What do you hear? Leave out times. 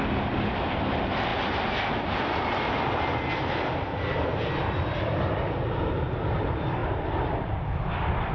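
Twin jet engines of a Boeing 767 airliner at takeoff power, a loud steady roar with a faint whine, as the aircraft rolls, lifts off and climbs away.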